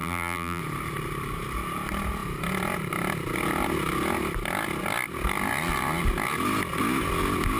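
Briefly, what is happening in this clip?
Honda TRX450R quad's single-cylinder four-stroke engine at racing pace, its revs rising and falling over and over as the rider works the throttle and gears. Short knocks and rattles from the machine crossing rough ground come through with it.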